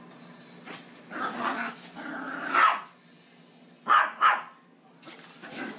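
Small white dog barking in fright, several separate barks with the two loudest close together about four seconds in.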